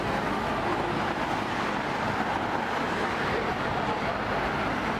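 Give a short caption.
Steady city street traffic noise: a continuous rumble of passing cars and idling engines.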